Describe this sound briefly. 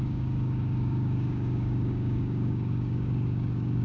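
1996 Harley-Davidson XLH883 Sportster's air-cooled V-twin running steadily under way at cruising speed, heard from the rider's seat.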